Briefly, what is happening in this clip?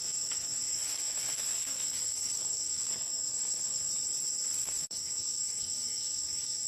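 A chorus of forest insects giving one steady, high-pitched drone.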